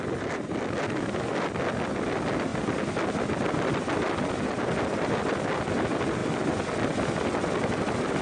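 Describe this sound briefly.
Boat under way with the steady rush of its churning wake and engine, and wind buffeting the microphone.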